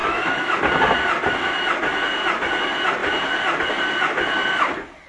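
Starter motor cranking the engine over for about five seconds during a compression test on cylinder 3, the whirr pulsing in an even beat about twice a second as that cylinder comes up on compression; it stops about four and a half seconds in.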